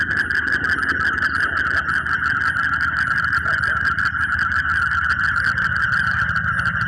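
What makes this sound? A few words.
car engine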